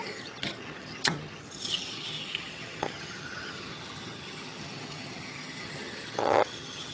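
Light clicks and knocks of handling, then a short, loud rasping scrape about six seconds in.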